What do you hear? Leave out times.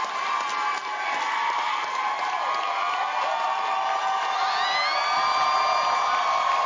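Large crowd cheering, shouting and applauding in a large stone hall, many voices at once.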